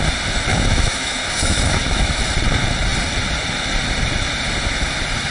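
A steady, even hiss of background noise with no speech over it.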